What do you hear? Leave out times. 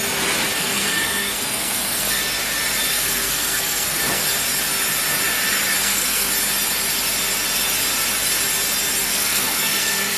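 Industrial sawmill band saws cutting a squared log fed on rollers: a continuous hiss of blades in wood over a steady motor hum.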